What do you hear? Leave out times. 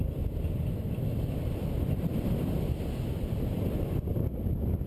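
Airflow buffeting the microphone of a camera on a paraglider in flight: loud, steady wind noise that sits low in pitch.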